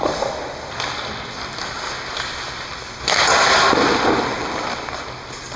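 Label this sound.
ice skates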